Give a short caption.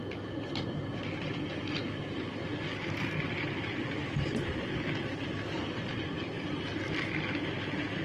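Motorised plastic toy train running around a plastic oval track: a steady small-motor whir with gear and wheel rattle, and a few sharp clicks.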